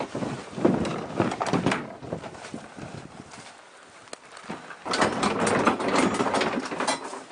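Irregular footsteps on snowy field stubble and the knocking and rustling of plastic full-body goose decoys being carried and handled, busiest about four and a half seconds in.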